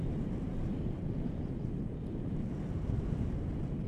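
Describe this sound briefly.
Wind buffeting the microphone of a camera on a tandem paraglider in flight.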